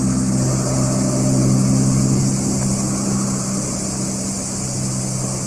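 A distant engine's low, steady hum with a clear pitch, slowly fading over the later seconds, over a constant high hiss of insects.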